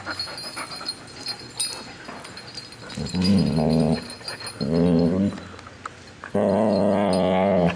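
Poodles wrestling in play and growling: three low, drawn-out growls, the last one, near the end, the longest and loudest.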